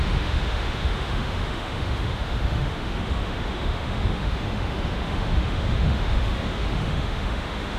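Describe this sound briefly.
Steady wind noise with a gusting low rumble from wind buffeting the microphone.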